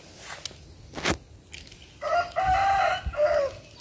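A rooster crowing once, a drawn-out call of about a second and a half that falls away at the end. A few sharp clicks come before it in the first second and a half.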